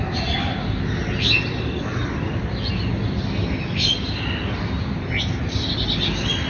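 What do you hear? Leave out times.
Small birds chirping.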